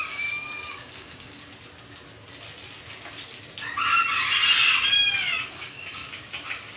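Two drawn-out animal cries: a short one at the start and a longer, louder one about three and a half seconds in, each holding its pitch and dropping at the end.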